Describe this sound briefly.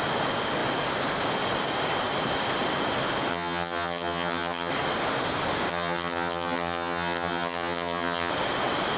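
Insects chirping in rapid, even high pulses over a steady hiss.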